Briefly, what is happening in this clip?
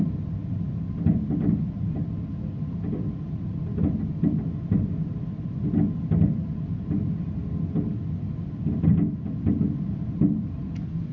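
Distant aerial fireworks shells bursting: about a dozen dull booms at irregular intervals over a steady low rumble.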